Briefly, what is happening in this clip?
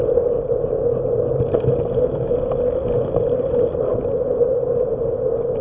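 Steady riding noise picked up by a bike-mounted camera on a moving bicycle.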